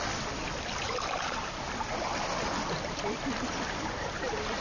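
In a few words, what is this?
waves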